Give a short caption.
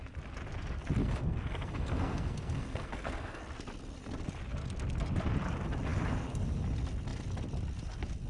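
A Canyon Torque mountain bike at speed down a dusty dirt-and-gravel trail: tyres rolling over loose ground, with frequent short knocks and rattles from the bike over bumps and roots. Heavy wind rumble on the microphone throughout, rising and falling with speed.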